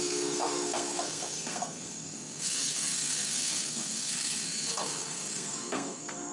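Nitrogen holding charge hissing out of an R-22 condensing unit's service valve as the valve is worked with a wrench, swelling louder for about a second midway, with a few clinks of metal tools. The gas is being vented so that it does not mix with the refrigerant charge.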